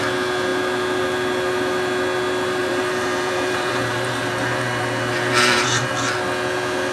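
Small cooling fan of a 12 V 200 W switch-mode power supply running with a steady hum, the repaired supply powered up and working. About five and a half seconds in there is a brief scrape.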